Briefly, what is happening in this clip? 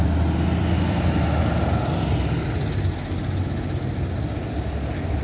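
School buses driving past one after another, their engines a steady low rumble.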